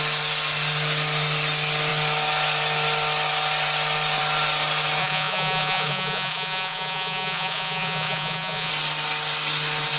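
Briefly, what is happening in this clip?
Handheld rapid release therapy vibration device buzzing steadily with a low, even hum as it is pressed against the shoulder and trapezius muscles.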